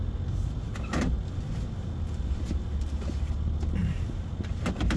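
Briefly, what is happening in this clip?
Steady low hum of a truck's engine heard inside the cabin while parking at low speed.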